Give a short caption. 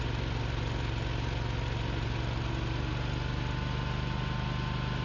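Snowblower engine running steadily under load, with a constant drone as it throws a plume of snow from the chute.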